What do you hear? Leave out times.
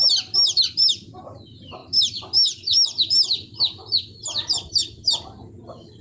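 A group of baby chicks peeping nonstop: rapid, high-pitched cheeps from several chicks at once, in long runs broken by brief pauses.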